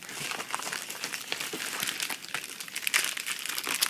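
Plastic packaging crinkling and crackling in the hands, a dense run of small crackles as craft-supply packets are handled.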